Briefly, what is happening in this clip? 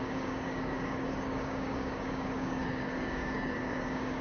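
Steady hiss with a constant low hum: the noise floor of an air traffic control radio recording between transmissions, with no one keying the frequency.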